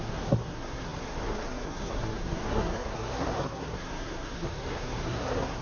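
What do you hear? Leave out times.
Hurricane wind and heavy rain against a car, heard from inside the cabin.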